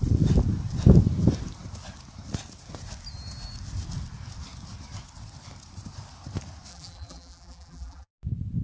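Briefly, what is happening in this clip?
Hoofbeats of a black quarter pony being ridden at trot and canter.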